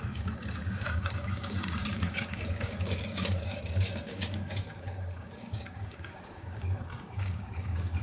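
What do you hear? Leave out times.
Battery-powered plastic toy freight train running round a plastic track.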